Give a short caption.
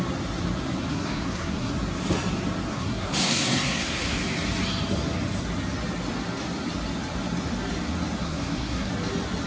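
Rotary-table high-frequency plastic welding machine running with a steady hum, with several hisses of air.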